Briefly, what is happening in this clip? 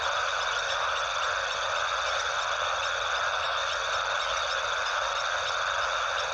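Dense, steady night chorus of calling frogs, with a continuous high trill layered on top.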